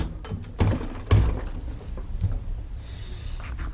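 Sturmey-Archer three-speed hub, just reassembled after a pawl repair, turned by hand to test it: several sharp clicks from the pawls and ratchet in the first second and a half, then fainter ticks, with the plastic dust cover scraping a little.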